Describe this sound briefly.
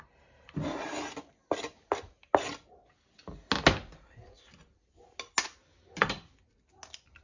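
Kitchen knife chopping onion and garlic on a plastic cutting board.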